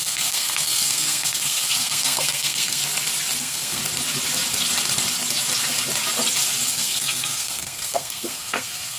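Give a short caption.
Sliced shallots frying in hot oil with a loud steady sizzle, stirred with a wooden spatula; the sizzle fades slowly as the shallots turn golden and crisp.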